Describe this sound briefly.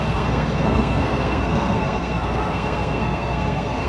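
John Deere combine running and harvesting soybeans with its draper header: a steady mechanical drone of engine and threshing machinery, with a faint high whine throughout.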